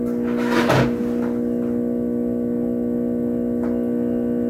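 Motorized display turntable running with a steady electric hum. A short knock about a second in.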